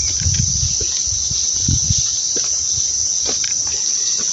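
Insect chorus: a steady, high-pitched drone that does not let up.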